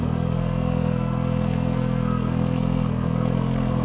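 CFMoto 500 quad's single-cylinder engine running steadily under throttle with a high whine over it, while the quad is stuck axle-deep in mud and its wheels churn without grip.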